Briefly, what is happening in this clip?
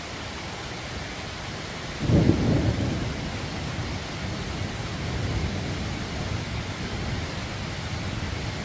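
Steady rain hiss.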